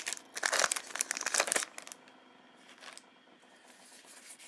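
Foil booster pack wrapper crinkling in the hands for about the first two seconds, then faint rustling as the cards are handled.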